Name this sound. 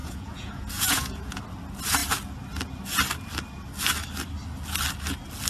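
slime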